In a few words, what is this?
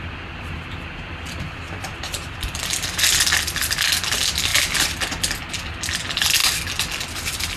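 card pack wrapper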